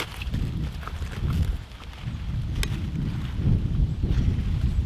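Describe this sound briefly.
A knife cutting through the base of a head of romaine lettuce, the crisp leaves snapping and rustling in a run of sharp crackles, with a few louder single snaps later on. A low rumble of wind on the microphone lies underneath.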